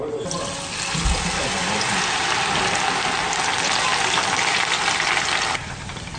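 Battered enoki mushrooms sizzling in a pot of hot oil as they are deep-fried: a loud, dense crackling hiss that starts about half a second in and cuts off suddenly about five and a half seconds in.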